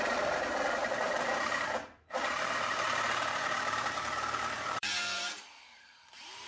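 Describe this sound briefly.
Cordless DeWalt angle grinder with a cut-off wheel cutting through the car's steel front bar in several runs, broken by edits. Between cuts the motor winds down and spins back up with a changing whine.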